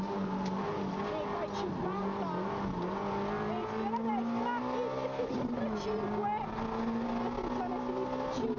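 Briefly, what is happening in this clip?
Peugeot 106 Group N rally car's four-cylinder engine heard from inside the cabin, driven hard at high revs.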